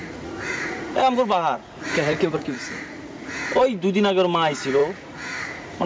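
Crows cawing repeatedly outdoors, a series of short harsh calls, with a man speaking in between.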